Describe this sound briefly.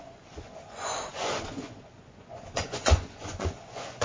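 Breathing.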